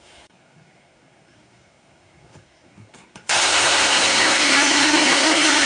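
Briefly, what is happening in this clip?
A few faint knocks.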